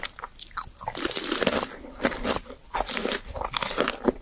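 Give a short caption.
Close-miked eating: crisp bites and crunchy chewing of breaded, fried mozzarella cheese sticks, with wet chewing and slurping of cheese-sauced noodles between bites.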